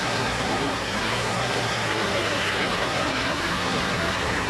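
New Holland 3630 tractor's three-cylinder diesel engine running steadily while hauling a fully loaded soil trailer.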